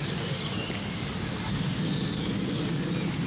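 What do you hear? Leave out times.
Outdoor ambience with faint high chirps from small birds now and then.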